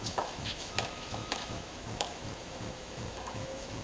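Four light, sharp clicks of a celluloid table-tennis ball bouncing between points, spread irregularly over the first two seconds or so, then only faint hall tone.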